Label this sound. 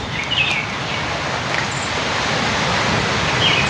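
outdoor ambience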